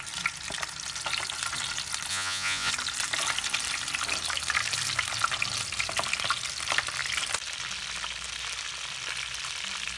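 Steamed chicken wings on bamboo skewers shallow-frying in hot cooking oil in a pan: steady sizzling with many sharp crackling pops, the crackle thinning out a little near the end.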